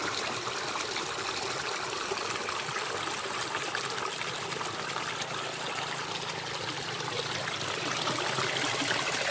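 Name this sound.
waterfall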